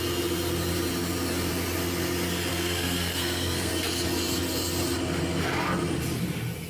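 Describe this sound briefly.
CNC wood lathe running, its motors humming steadily while it turns a wooden spindle.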